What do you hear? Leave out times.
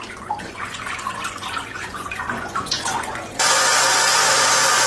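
Fluidised bed of coarse ceramic particles running.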